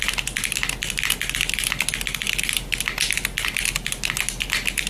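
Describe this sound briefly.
Continuous fast typing on a TKD Cycle 8 TKL mechanical keyboard, keys clacking densely.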